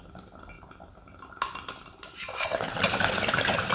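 Water bubbling in a glass beaker bong as smoke is drawn through it: a soft gurgle that swells into loud, fast bubbling about two and a half seconds in, with a sharp click shortly before.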